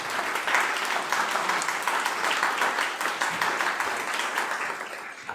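Audience applauding, with clapping starting at once and fading away near the end.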